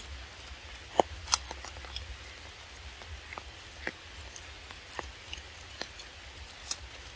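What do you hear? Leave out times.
Macaques biting and chewing ripe mango: faint, scattered wet clicks and ticks at irregular intervals, over a low steady rumble.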